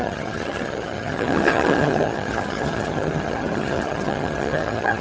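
River water running, swelling louder about two seconds in, with short calls of voices near the end.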